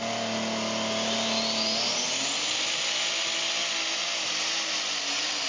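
Modified mini-rod pulling tractor running hard under load. A high whine rises over the first two seconds and then holds steady above the engine.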